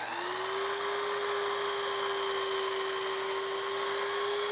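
Festool Kapex sliding compound miter saw spinning up with a rising whine, then running at a steady high whine. This is the first cut through a freshly fitted MDF backer board, to give it a zero-clearance kerf.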